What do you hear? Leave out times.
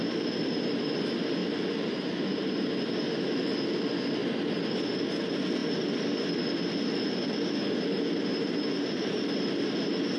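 Van's RV-12's Rotax 912 flat-four engine and propeller running steadily, heard from inside the cockpit as a dense drone with a thin, steady high whine above it.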